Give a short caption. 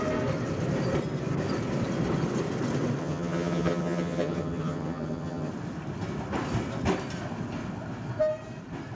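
Electric interurban railcar running on the line close by: a steady rumble of wheels on the rails and of the car itself.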